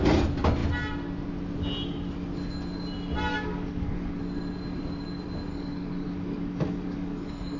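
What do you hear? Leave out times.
Street traffic with short vehicle horn toots and background voices over a steady low hum.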